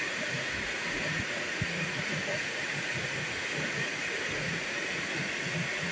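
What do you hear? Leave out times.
High-speed 3D printer printing a benchy: a steady, fairly loud rush of air from its large cooling blower, with short irregular low buzzes from the fast-moving print head and bed axes.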